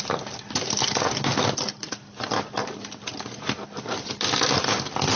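Pens, markers and other plastic stationery shaken out of a fabric pencil case onto a desk, with a run of irregular clatters, clicks and rustles of the case. The loudest burst comes about two-thirds of the way in.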